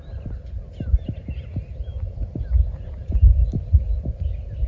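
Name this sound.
wading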